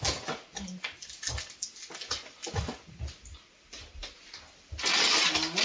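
Grocery packaging being handled: scattered light knocks and crinkles of boxes and plastic bags, then a louder, continuous plastic rustle about five seconds in, with a brief voice-like sound over it.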